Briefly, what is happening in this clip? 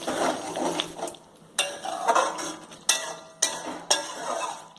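A spatula stirring thick yogurt gravy around a metal kadai, scraping against the pan in uneven strokes with a couple of short pauses; the stirring keeps the dahi mirch from sticking as it thickens on full flame.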